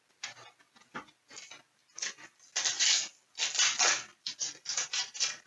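Hockey trading cards handled at close range: a run of short, faint rustles and slides of card stock, quickening in the second half.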